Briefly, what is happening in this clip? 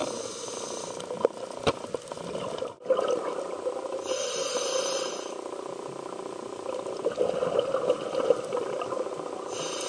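Scuba diver breathing through a regulator, heard muffled inside an underwater camera housing.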